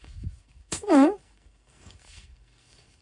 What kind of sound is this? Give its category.
Sound effects > Other